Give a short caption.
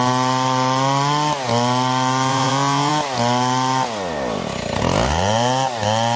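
Two-stroke chainsaw ripping lengthwise along a log.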